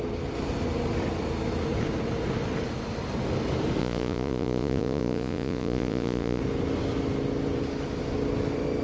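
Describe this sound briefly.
KTM 1090 Adventure R's V-twin engine running steadily at cruising speed, heard from on the bike.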